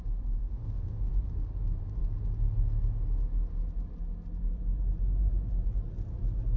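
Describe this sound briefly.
Steady low rumble of a car driving, heard from inside the cabin: engine and tyre noise on a wet road.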